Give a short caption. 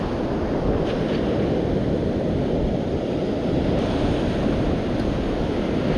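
Ocean surf breaking close by and foam washing up the beach, with wind rumbling on the microphone; a steady, unbroken rushing.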